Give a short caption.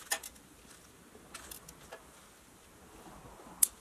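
Light metallic clicks and taps from handling small pressed-steel and chrome toy truck parts, coming irregularly.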